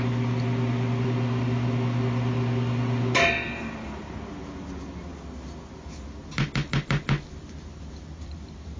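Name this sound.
knocking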